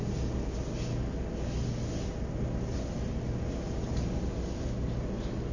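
Steady rumble and low hum of a paint-room ventilation fan drawing air through the wall exhaust grille. A brief high-pitched squeak comes near the end.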